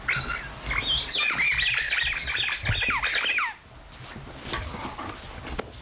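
Dog's squeaky toy squeaking in a quick run of high squeals that rise and fall, for about four seconds, then stops.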